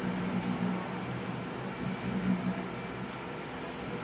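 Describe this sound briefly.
Engine of a small river passenger boat running steadily, heard on board.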